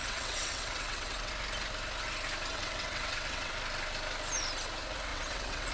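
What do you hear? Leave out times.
TATA Ultra 15.18 truck's diesel engine running steadily at low speed, heard from inside the cab as the truck is slowly manoeuvred into a parking spot, with a few short faint hisses.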